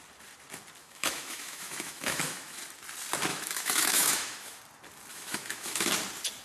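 Black plastic stretch wrap being pulled and torn off a pallet, crinkling in irregular bursts with a few sharp snaps.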